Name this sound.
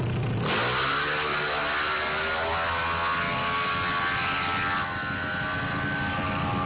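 motorcycle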